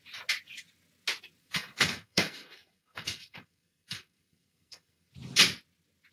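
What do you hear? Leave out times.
A string of irregular knocks, clatters and scrapes from objects being handled in a small room: about a dozen short sounds.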